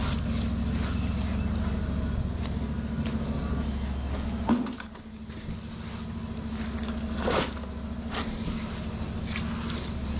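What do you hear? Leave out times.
A drain jetter's engine runs with a steady low drone.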